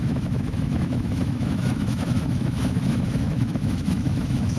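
Motorboat running at speed: a steady, loud, low rumble of engine and hull on the water, with wind buffeting the microphone.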